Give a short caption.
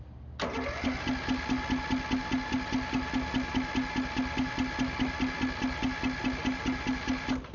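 Riding mower engine cranked over by its electric starter.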